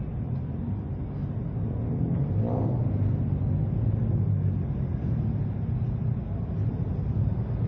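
Steady low outdoor rumble that wavers in level, with a brief voice about two and a half seconds in.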